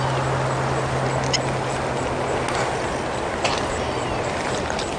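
Steady rush of river water under a low steady hum, with four sharp clicks about a second apart.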